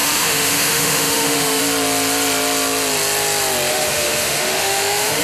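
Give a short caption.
Small-block Ford V8 of a 1970s Ford 4x4 super stock pulling truck at full throttle, dragging a weight-transfer sled.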